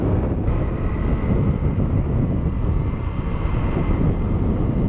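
Wind rushing over the microphone of a Honda CRF250L motorcycle at road speed, with the bike's single-cylinder engine running underneath. The noise is steady and loud throughout.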